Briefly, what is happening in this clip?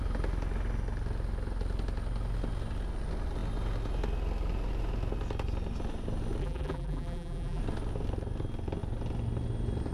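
Bell 412 helicopter in steady cruise flight: a constant heavy rotor drone with a thin, high turbine whine above it that wavers slightly in pitch.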